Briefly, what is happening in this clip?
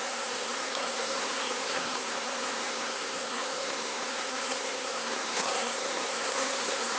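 Steady dense buzzing of a honeybee swarm, many bees in the air at once, just after the swarm has been shaken into a hive box.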